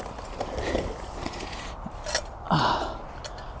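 A man's short voiced sigh about three seconds in, over faint rustling with a few small clicks.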